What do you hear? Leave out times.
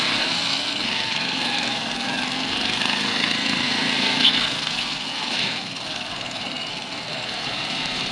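Small motorcycle engine running steadily, its pitch rising and falling with speed, amid street traffic and road noise.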